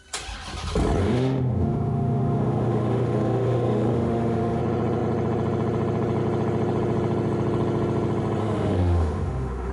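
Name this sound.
car engine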